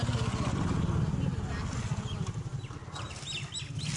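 A motor vehicle's engine running close by with a pulsing low rumble, loudest in the first second or two and then fading as it moves off.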